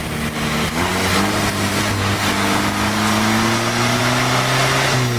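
KTM X-Bow's turbocharged four-cylinder engine pulling hard on track: its pitch jumps up about a second in, climbs steadily, then drops near the end. Wind rushes through the open cockpit under the engine note.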